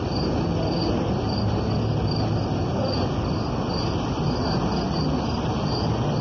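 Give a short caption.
Crickets chirping in a steady, evenly repeating pulse on a quiet summer night.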